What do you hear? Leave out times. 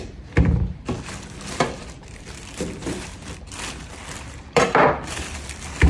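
A thin plastic bag rustling and crinkling as it is handled, with scattered knocks of things set down and moved on a wooden tabletop.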